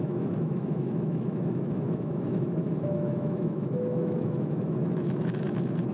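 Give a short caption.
Steady cabin noise of a jet airliner in cruise flight: the even drone of the engines and rushing air, heard from a window seat.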